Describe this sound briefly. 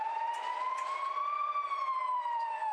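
A wailing siren.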